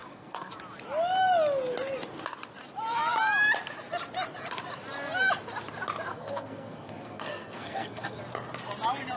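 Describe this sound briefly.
Pickleball rally.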